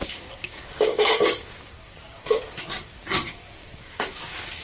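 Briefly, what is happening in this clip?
Metal spatula clinking and scraping against an iron tawa while a paratha is turned and pressed on it.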